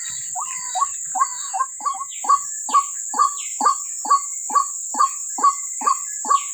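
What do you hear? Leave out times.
White-breasted waterhen calls.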